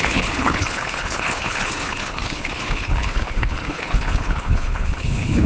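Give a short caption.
Mountain bike rolling fast down a gravel road: tyres crunching over loose stones, with scattered small clicks and a fluctuating wind rumble on the action camera's microphone.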